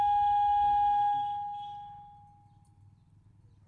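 Public-address microphone feedback: a loud, steady high-pitched howl that holds for about a second, then fades away over the next second or so.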